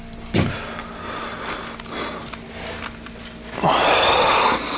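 A man's long, breathy sigh about four seconds in as he stretches back in an office chair, the loudest sound here. There is a single knock about half a second in, over a steady low hum.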